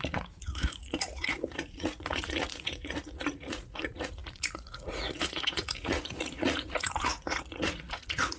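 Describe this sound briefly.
Close-miked chewing of a mouthful of grilled beef intestine (daechang).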